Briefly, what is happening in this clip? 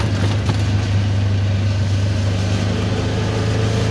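Auto-rickshaw engine running steadily at cruising speed, heard from inside the open cabin as a constant low drone.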